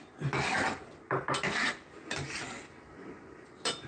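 A chef's knife scraping and tapping against a small glass bowl as chopped green herbs are cleared out of it. It makes a run of short scrapes, then two sharp clicks near the end.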